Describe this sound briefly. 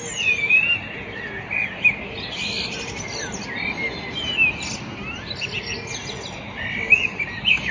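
Small garden songbirds chirping and singing in short, varied phrases, with a faint steady background noise beneath.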